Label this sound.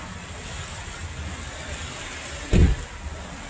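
thump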